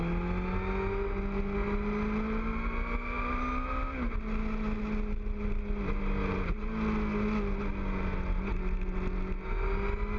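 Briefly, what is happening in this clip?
2006 Suzuki GSX-R600's inline-four engine through a Two Brothers aftermarket exhaust, revving as the bike runs through a string of curves. The pitch rises on the throttle and drops sharply a few times. Wind rumbles on the microphone underneath.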